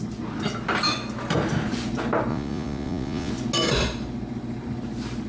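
Kitchen clatter: a few separate clinks and knocks of dishes and utensils being handled and set down on a countertop. The loudest is a sharp clank a little under four seconds in.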